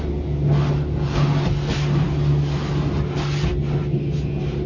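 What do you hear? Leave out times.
Automatic car wash heard from inside the car's cabin: a steady low mechanical hum under water spraying and splashing against the car's body and windshield.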